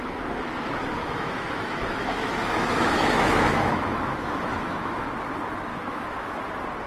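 A car drives past close by. Its engine and tyre noise swells to a peak about three seconds in and then fades, over a steady background of street hum.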